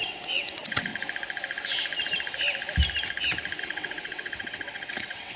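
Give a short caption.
Bush sounds: birds chirping.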